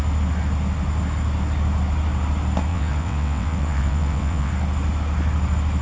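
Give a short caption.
A steady low rumble.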